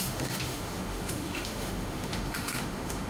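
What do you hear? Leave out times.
Handling sounds of unpacking an Intel Core i7-12700K processor and fitting it into a motherboard CPU socket.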